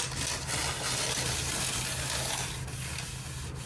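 Oil dipstick of an Audi 1.8 TFSI engine drawn out of its tube with a click, followed by soft rustling and handling as a paper towel is used to wipe it for an oil-level check.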